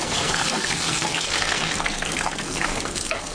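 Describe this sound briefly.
Vegetables, green peppers among them, deep-frying in a wire basket in hot oil: a dense, steady crackling sizzle.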